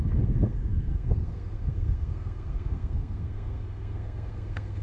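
Suzuki Burgman 650 maxi scooter's parallel-twin engine running as it rolls slowly forward, mixed with low wind rumble on the microphone, getting gradually quieter. Two sharp clicks near the end.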